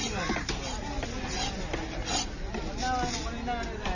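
Large knife cutting through a big fish on a wooden chopping block: scraping slices and several short knocks of the blade against the wood.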